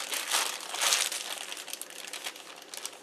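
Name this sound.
plastic bag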